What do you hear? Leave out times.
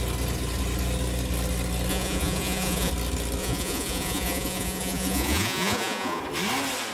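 Jaguar E-Type 3.8-litre XK twin-cam straight-six, fed by triple SU carburettors, running steadily on an engine test stand.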